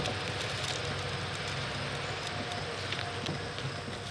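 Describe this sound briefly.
Old rubber rear roof seal of a 2018 Aliner Expedition A-frame camper being slowly peeled off its adhesive plastic membrane: scattered crackles.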